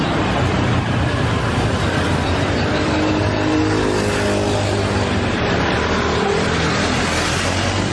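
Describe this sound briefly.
Street traffic: motor vehicle engines running and passing in a steady low rumble.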